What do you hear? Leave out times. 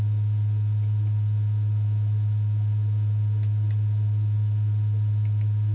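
A steady low hum, with a few faint short clicks, mostly in pairs, from the projector remote's buttons as the settings menu is navigated.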